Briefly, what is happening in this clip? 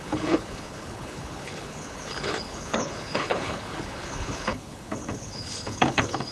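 A small songbird singing short high whistled phrases several times, over scattered light clicks and knocks from hands working a wooden large-format bellows camera.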